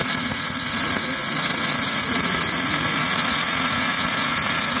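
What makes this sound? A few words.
welding arc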